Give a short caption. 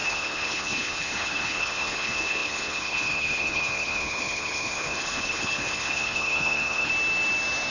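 Jetjoe 1400 model jet turbine engine running at about 150,000 rpm on its test stand: a steady, loud high-pitched whine over a rushing hiss.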